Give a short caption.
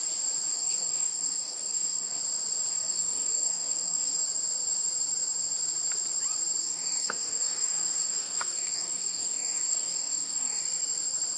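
A steady, high-pitched insect chorus that runs without a break. A few faint clicks and rustles are scattered through it.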